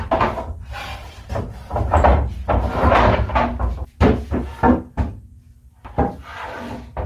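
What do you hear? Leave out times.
Wooden boards being handled and set down, with irregular knocks, clatters and scuffs as they bump against each other and a table saw's top, under a faint steady hum.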